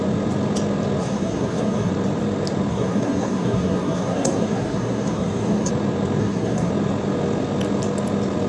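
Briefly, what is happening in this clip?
Cooked crab eaten by hand: wet squishing and sucking as meat is pulled from the shell and eaten off the fingers.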